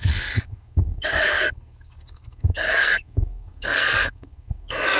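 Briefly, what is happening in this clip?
Barn owl chicks' begging calls.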